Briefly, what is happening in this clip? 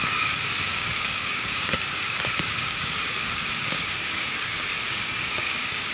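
Small wood campfire crackling faintly, with scattered sharp pops from the burning sticks, over a steady high-pitched hum.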